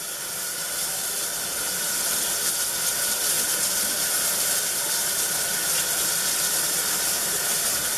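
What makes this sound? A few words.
steam locomotive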